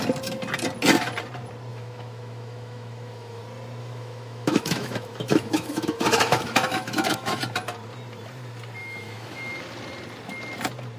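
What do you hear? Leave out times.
Mini excavator's engine running steadily with a hydraulic whine, while its steel bucket clanks and scrapes against a split boulder in repeated bursts.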